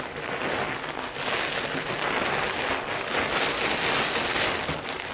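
Plastic bags crinkling and loose pasteurized straw pellets rustling as the substrate is tipped from one bag into another: a continuous rustle full of small crackles.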